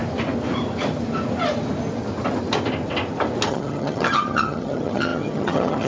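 A train running on rails, with steady rolling noise and irregular clicks and clacks from the wheels and track.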